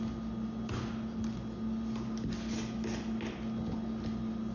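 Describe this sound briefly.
Sharp clicks and taps of a metal teaspoon and plastic spice jar against a stainless steel mixing bowl while seasoning is spooned in.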